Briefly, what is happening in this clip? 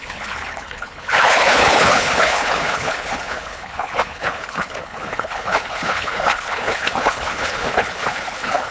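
Splashing and sloshing as Labrador puppies wade in and out of shallow water at the bank.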